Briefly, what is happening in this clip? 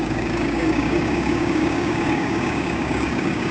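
Diesel engine of a JCB backhoe loader running steadily under load as it hauls a school bus through mud.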